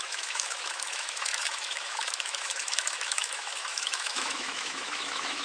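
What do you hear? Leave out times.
Waterfall and stream water running steadily.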